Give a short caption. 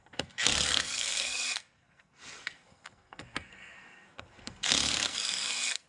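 Cordless impact wrench zipping off a car's lug nuts to remove the wheel.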